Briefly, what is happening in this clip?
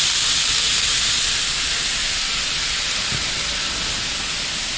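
N gauge model trains running on the layout's track.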